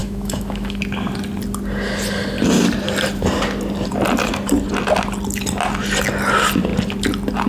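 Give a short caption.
Close-up eating sounds: chewing and biting a meal of rice with kadhi and fried potato, with soft crunches and scattered small clicks and wet sounds of fingers working the food on the plates. A steady low hum runs underneath.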